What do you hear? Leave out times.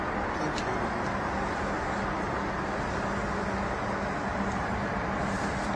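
Steady airliner cabin noise: an even rush of engine and air noise with a constant low hum.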